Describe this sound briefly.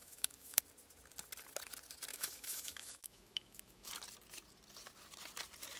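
A paper strip being folded and creased by hand into equilateral triangles: crinkling and rustling paper with many scattered sharp clicks and taps.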